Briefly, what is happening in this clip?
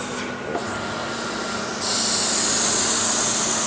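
Thermofonte steam-and-vacuum cleaner running, its window nozzle working over the glass with a steady motor hum, a few small clicks and rubbing.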